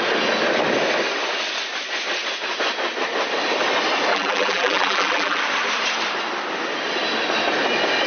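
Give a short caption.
Freight cars rolling past at close range: a steady rush of steel wheels on rail with clickety-clack over the joints.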